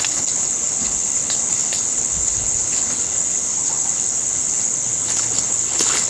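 Steady high-pitched insect chorus, an even unbroken buzzing trill. A few sharp clicks cut across it, the loudest about a third of half a second in and another near the end.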